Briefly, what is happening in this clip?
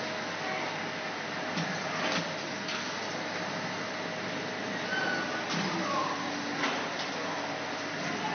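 Olive mill machinery running with a steady hum as the hydraulic arm spreads ground olive paste onto the stack of round press mats, with a few sharp knocks and clanks here and there.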